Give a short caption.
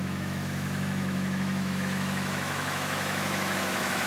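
Nissan S13's turbocharged SR20 engine idling steadily, its idle note shifting slightly a couple of times as it warms up after a hard cold start. The owners suspect old spark plugs or a bad sensor are behind the cold-start trouble.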